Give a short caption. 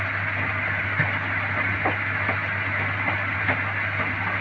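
Hotpoint Ariston front-loading washing machine turning a load of wet plush toys during its rinse cycle: a steady churning of water with a low hum and a few soft knocks.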